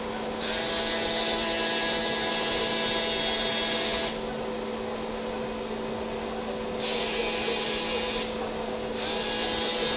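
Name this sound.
arthroscopic shaver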